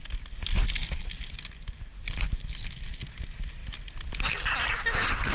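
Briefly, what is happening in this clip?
Dog sled sliding along a snow trail: a steady crackling scrape of the runners and basket over the snow.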